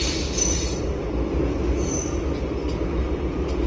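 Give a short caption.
A train rolling along the track with a steady rumble. Short bursts of high wheel squeal come through.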